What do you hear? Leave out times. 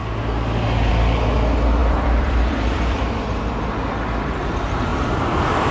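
Cars passing along a road one after another, the tyre and engine noise swelling as each one goes by and fading again.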